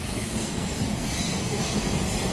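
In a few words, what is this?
train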